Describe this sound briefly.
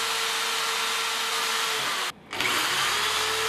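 Electric drill running with a steady motor whine as its bit bores into a smartphone's glass screen and metal body.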